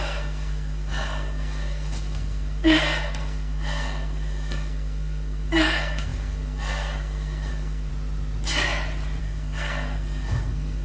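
A woman breathing hard from exercise exertion, with short exhaled puffs about every second and a half. Three louder ones come about three seconds apart, over a steady low hum.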